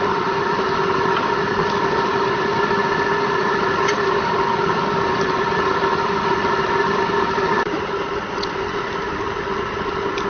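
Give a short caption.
Motor-driven roller bender running, its gear-driven rollers turning as a steel strip is rolled into a ring. It makes a steady mechanical whine with several held tones.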